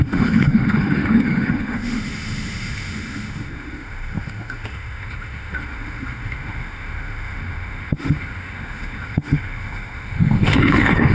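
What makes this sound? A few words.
scuba bubbles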